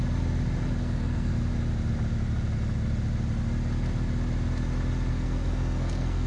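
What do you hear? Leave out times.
BMW R1200GS Adventure's boxer twin engine running steadily as the motorcycle rides a rough gravel track, heard from the bike itself, its pitch nearly flat.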